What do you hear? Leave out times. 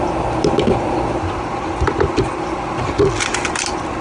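Plastic speedcube being turned fast by hand: rapid clicking and clacking of its layers.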